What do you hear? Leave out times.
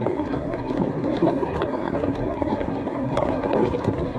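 E-bike tyres rolling uphill over a loose gravel and stone track: a steady crunching rumble with frequent sharp knocks and rattles as the wheels hit stones.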